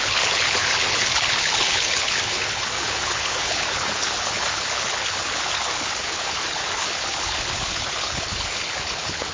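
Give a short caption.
Shallow creek water running over rocks and pouring out of a culvert pipe outlet: a steady rushing splash.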